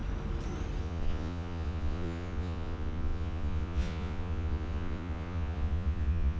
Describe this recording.
pedestrians, two women talking, construction works in the distance, the city, the country & me: june 18, 2013